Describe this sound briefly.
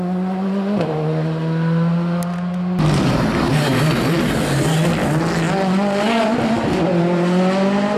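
Rally car engines, among them a Škoda Fabia R5, revving hard as the cars pass at speed, the pitch climbing through each gear and dropping at every shift. The sound cuts abruptly from one car to the next several times.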